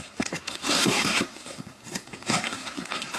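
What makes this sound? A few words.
knife on cardboard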